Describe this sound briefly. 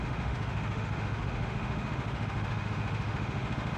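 Small gas engine of a Woodland Mills HM126 portable bandsaw mill idling steadily, with a few light clicks and knocks as the log is handled on the mill bed.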